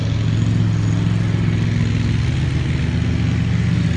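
Diamond DA40 Diamond Star light aircraft's piston engine and propeller running steadily at idle, with a low, even pulsing drone. It cuts off suddenly near the end.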